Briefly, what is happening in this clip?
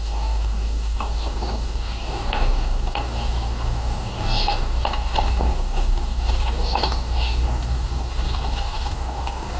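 Irregular clicks, light knocks and rubbing as rubber gas hoses are pushed onto the LPG nozzles of a car's intake manifold and handled, with the engine off. A steady low hum runs underneath.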